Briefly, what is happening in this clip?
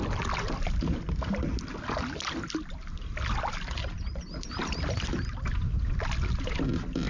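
Canoe paddling: irregular paddle strokes splashing and dripping in the water.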